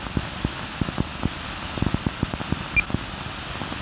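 Crackle and irregular pops of a 16mm sound film's soundtrack running over its leader, with a steady hiss beneath. There is a short high blip about three seconds in.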